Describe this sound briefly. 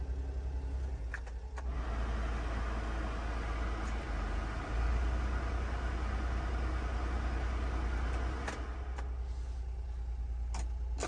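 A Honda Acty kei truck's small engine idling steadily.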